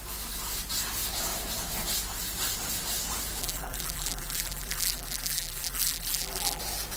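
A French polish rubber, cotton wadding wrapped in a lint-free cloth and charged with shellac, wiped in long strokes over a finished wooden tabletop while a fresh coat is applied. It makes a faint, soft rubbing over a low steady hum.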